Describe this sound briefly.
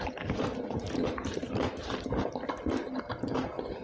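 Close-miked chewing of a hand-eaten meal of rice and fried vegetables: a steady run of crunchy bites and wet mouth sounds.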